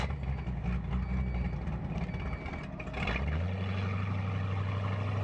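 John Allmand Super Nova 19 powerboat's engine running under way. Its note steps up to a higher, louder steady drone about three and a half seconds in as the throttle is opened. There are two short rushes of wind and water noise.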